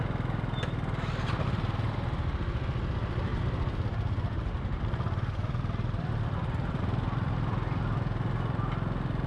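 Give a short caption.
Motorcycle engine idling steadily, with faint voices and market chatter over it.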